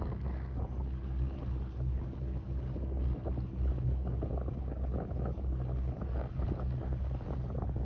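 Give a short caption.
A boat's engine running steadily under way, a low drone, with wind buffeting the microphone.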